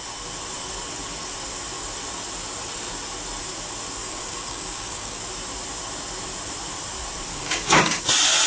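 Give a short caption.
Serdi 100 cylinder-head machine: sharp metal clicks and clinks as a cutting tool is fitted into its spindle.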